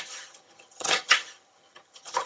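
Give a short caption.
Kitchen knife cutting an onion on a plastic cutting board.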